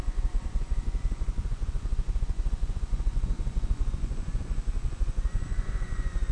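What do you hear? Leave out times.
RC flying boat's motor and propeller buzzing.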